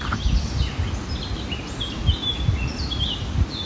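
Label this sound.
bird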